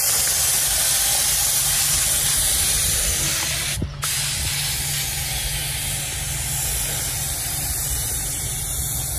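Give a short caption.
Eastwood Concours LT100 HVLP spray gun hissing steadily as compressed air atomises paint in spraying passes, with a few brief breaks.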